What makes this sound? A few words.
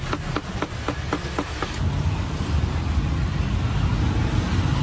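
cleaver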